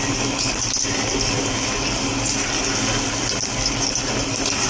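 Potato kofta balls deep-frying in hot ghee: a steady sizzle with scattered sharp crackles and pops.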